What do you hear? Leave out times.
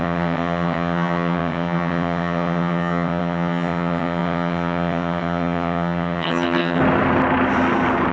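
Tug-barge's engines running with a steady low drone over a haze of wind and water.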